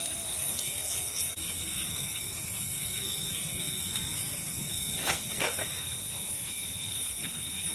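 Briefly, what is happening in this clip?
Night insects, crickets, chirring without a break in several high, steady, pulsing bands. A few sharp cracks and clicks stand out against them.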